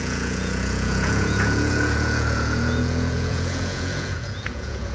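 Engine of a motor vehicle passing close by in street traffic, a low hum that grows louder in the first few seconds and fades after about four seconds.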